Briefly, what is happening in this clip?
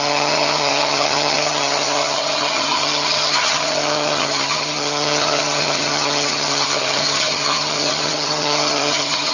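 Angle grinder converted into a grass cutter, running with a metal blade and cutting through weeds and grass: a steady motor whine with the hiss of the cutting.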